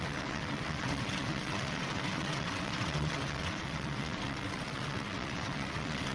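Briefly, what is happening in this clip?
Tractor engine running steadily under load while the PTO-driven Yapel DG-140 reaper-binder cuts and gathers standing wheat, the machine's running noise dense and unbroken.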